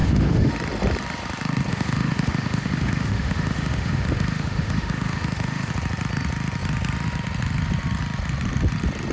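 Ride-on lawn mower engine running steadily while mowing, a low rumble with a steady high tone through it. It swells louder about half a second in, and there is a brief knock near the end.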